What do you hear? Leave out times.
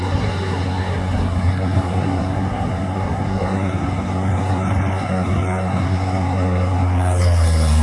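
Diesel engine of a Caterpillar E200B hydraulic excavator running steadily under load as it digs soil and swings buckets over a dump truck.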